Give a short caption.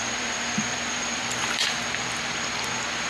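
A metal spoon scooping diced raw ahi from a bowl into a halved coconut shell: a few faint taps and clicks.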